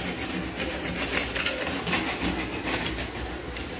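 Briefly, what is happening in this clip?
A knife blade scraping and tapping against a steel plate while carving brittle dalgona sugar candy.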